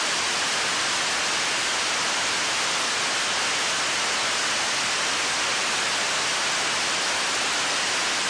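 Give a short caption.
KARI's 7-tonne-class kerosene and liquid-oxygen rocket engine, the third-stage engine of the Korean Launch Vehicle, firing steadily in a long-duration hot-fire test. The exhaust makes a loud, unbroken hiss, mostly high-pitched with little low rumble, holding an even level throughout.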